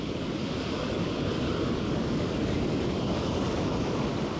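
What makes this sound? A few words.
ocean surf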